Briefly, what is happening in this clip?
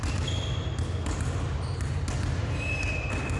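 Volleyball being hit and bouncing in a large, echoing gym: scattered sharp thuds over a steady low rumble, with a couple of short high squeaks.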